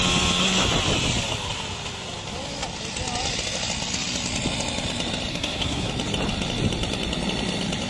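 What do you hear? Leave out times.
Two-stroke chainsaw cutting through the branches of a wind-felled tree.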